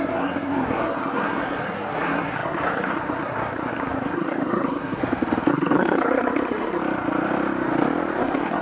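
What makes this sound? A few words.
dirt bike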